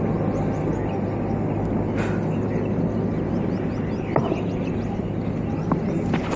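Two sharp knocks of a cricket ball being struck, about two seconds apart, with a couple of smaller clicks just before the second. Behind them is steady outdoor background noise with faint bird chirps.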